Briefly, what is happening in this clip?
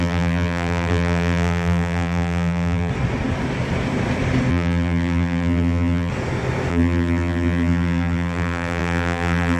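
Jet boat's 230 hp engine running steadily at speed, its note rising and falling slightly now and then, with wind and water rushing past the hull.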